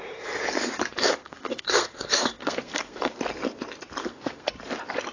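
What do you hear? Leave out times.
Close-miked eating sounds: chewing and crunching on mala soup ingredients.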